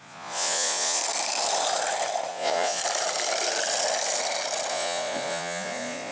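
Wet concrete sliding out of a tipped rubber bucket and dropping into the hollow core of a cement block, heard as a steady rush. There is a sharper knock about two and a half seconds in.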